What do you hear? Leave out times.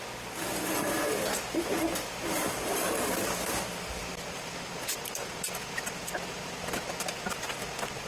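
Scattered metal clanks and knocks.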